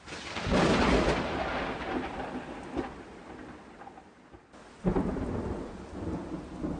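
Two rolls of thunder over steady rain: the first swells about half a second in and fades slowly, the second breaks suddenly about four and a half seconds in and dies away.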